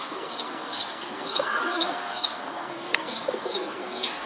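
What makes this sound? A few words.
birds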